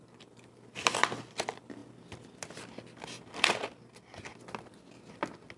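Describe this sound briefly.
Plastic snack pouch crinkling and rustling as it is handled, in irregular crackles.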